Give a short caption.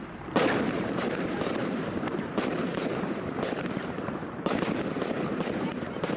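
EVUCO 'Winner Serie Aas 5' 23 mm consumer fireworks cake firing a rapid, dense barrage of shots and bursts.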